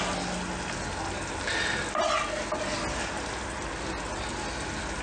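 Wooden spoon stirring and scraping pan juices in a frying pan over a faint steady sizzle, with a few sharp knocks of the spoon against the pan that ring briefly.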